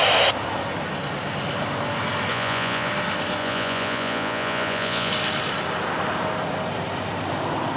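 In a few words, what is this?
diesel locomotive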